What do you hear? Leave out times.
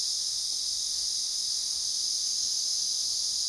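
Blackish cicada (Cryptotympana atrata) singing: one continuous high, hissing buzz.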